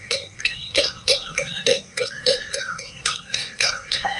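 Fork clicking against a glass bowl while beating eggs into mashed banana for pancake batter: faint, quick ticks about three times a second.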